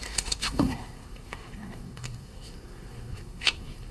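Light plastic clicks and taps as a TV remote control's circuit board and plastic case are handled: a quick run of clicks in the first second, then a single click near the end.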